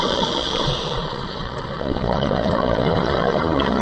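Scuba regulator breathing heard underwater: a hiss of inhaled air through the regulator in the first second, then a low, gurgling rush of exhaled bubbles from about two seconds in.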